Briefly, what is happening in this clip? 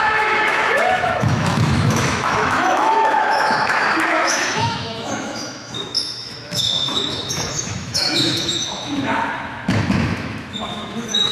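Live game sound of indoor basketball: the ball bouncing on a hardwood gym floor amid players' shouts and calls, echoing in a large gym.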